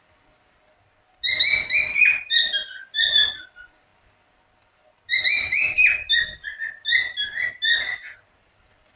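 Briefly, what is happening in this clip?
Cockatiels chirping.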